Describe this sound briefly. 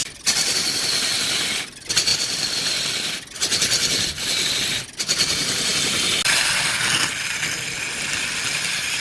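Turning tool scraping and cutting into wood spinning on a lathe, a steady hiss that stops and restarts abruptly many times.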